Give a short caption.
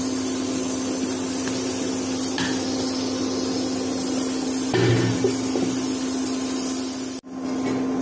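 Steady electric hum of an induction cooktop running, broken by a few sharp knocks of metal pots and utensils.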